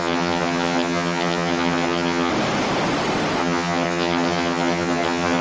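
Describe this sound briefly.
Loud, steady rush of fast-flowing water.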